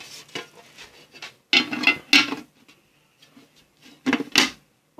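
A metal lid being set on a large metal cooking pot and shifted into place to seal it for dum (slow steaming): a series of metal clanks and scrapes, loudest about one and a half to two seconds in and again about four seconds in.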